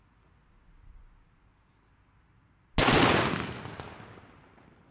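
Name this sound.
firecracker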